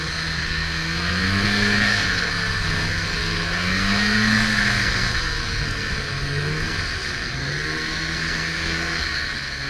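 Snowmobile engine running under way, its note rising and falling several times as the throttle is opened and eased, over a steady hiss.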